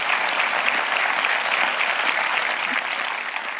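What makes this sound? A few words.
audience applause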